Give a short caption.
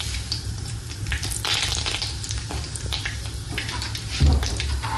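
Tadka of hot oil in a kadhai sizzling and crackling as curry leaves go in with the spluttering mustard seeds and cumin, with irregular sharp pops throughout.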